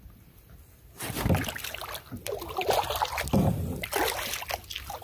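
Paddling a solo canoe on calm water: irregular swishes of the paddle and water, with a few light knocks on the hull, starting about a second in after a near-silent pause.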